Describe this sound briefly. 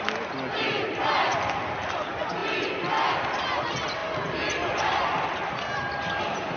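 A basketball being dribbled on a hardwood court during live play. The ball makes repeated short bounces over steady arena crowd noise, with voices calling out.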